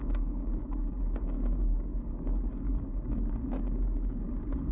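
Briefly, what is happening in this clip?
A fat bike rolling along a packed-snow trail, heard through a camera mounted on the bike: a loud, steady low rumble with frequent small clicks and knocks from the bike.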